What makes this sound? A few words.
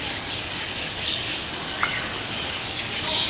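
outdoor ambience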